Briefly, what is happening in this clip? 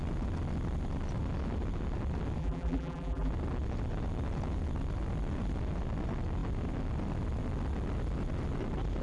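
Airbus A380 on its landing roll, heard from inside the cabin: a steady, loud low rumble and rush of noise.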